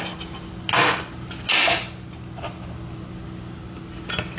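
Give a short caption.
Metal clinks and scrapes of an Evinrude 3 HP outboard's recoil-starter pulley being worked up out of its aluminium pull-start housing.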